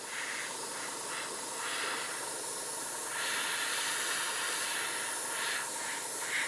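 Gravity-feed airbrush spraying thinned grey paint: a steady hiss of compressed air and paint from the nozzle, getting louder a little past the middle.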